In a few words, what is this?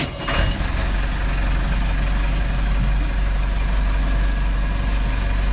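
boat engine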